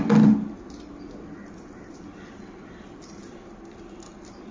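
A short vocal sound from a woman at the very start, then faint scattered clicks and light metallic ticks as small metal jhumka earrings are handled.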